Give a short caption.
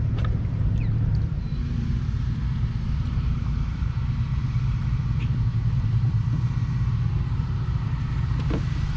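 Boat outboard engine running steadily, a low rumble.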